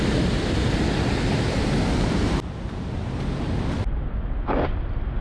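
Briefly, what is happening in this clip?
Rushing creek water mixed with wind buffeting the microphone: a loud, steady rush, heaviest in the low end.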